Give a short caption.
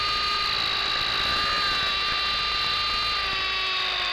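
MJX F45 RC helicopter in flight, heard close up: a steady, loud whine of several tones from its electric motor, gears and rotor.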